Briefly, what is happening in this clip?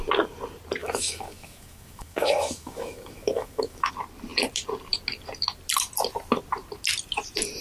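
Close-miked mouth sounds of a person eating raw beef liver.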